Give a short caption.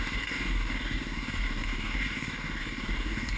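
KTM dirt bike engine running at trail speed, the revs rising and falling.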